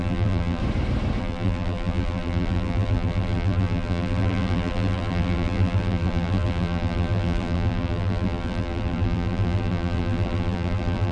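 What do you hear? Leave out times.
Diesel locomotive engines running steadily under load while hauling a heavy coal train, heard close up from a camera mounted on a locomotive's body.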